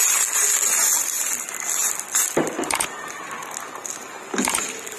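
Vegetable stock poured into a hot pan of sautéed vegetables, hissing as it hits, then a wooden spatula stirring and knocking against the pan a few times in the second half.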